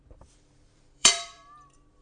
Sound effects > Objects / House appliances
Small saucepan with water
The sound a saucepan with a bit of water makes after being hit and swished around. Good to create sci-fi effects. Recorded with the integrated microphones on a Zoom H5, stereo settings.
h5, water, sci-fi